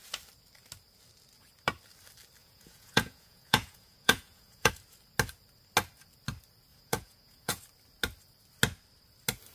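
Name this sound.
chopping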